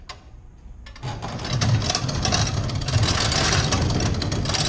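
Metal roll-up garage door rattling as its slats are rolled along the track. It starts about a second in and builds into a dense, steady clatter.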